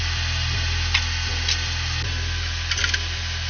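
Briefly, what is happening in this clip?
Steady hiss with scattered sharp clicks and light knocks as wooden pieces are handled and fitted together, over a low steady hum.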